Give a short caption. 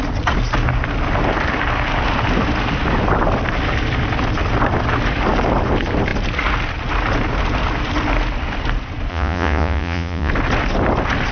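Mountain bike riding a dirt trail: steady heavy wind rumble on the microphone, with the tyres on the ground and scattered knocks and rattles from the bike over rough spots.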